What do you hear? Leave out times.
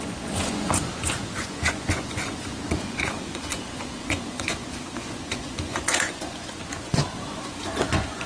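Irregular plastic clicking and rattling as a stand fan's plastic blade is twisted and pulled off the motor shaft, the wire guard rattling against it.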